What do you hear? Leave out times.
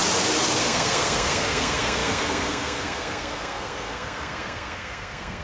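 Gulfstream G650 business jet landing, passing low overhead with its two Rolls-Royce BR725 turbofans.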